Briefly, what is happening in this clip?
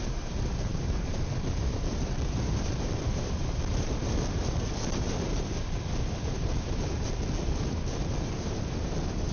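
Wind blasting a camera microphone mounted low on a moving vehicle at road speed, mixed with tyre and road noise.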